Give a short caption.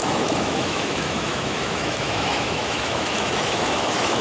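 Ocean surf washing over shoreline rocks.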